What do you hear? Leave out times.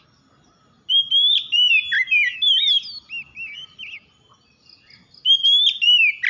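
Oriental magpie-robin singing.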